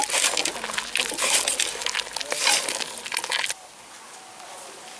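Snails being scrubbed together by hand with coarse rock salt in a clay pot to strip off their slime: a dense crackle of shells and salt grinding and clicking against each other. It stops abruptly about three and a half seconds in, leaving only faint outdoor background.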